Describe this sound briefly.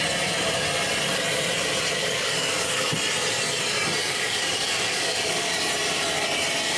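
Unrebuilt Bulleid Battle of Britain class three-cylinder steam locomotive 34070 Manston working past.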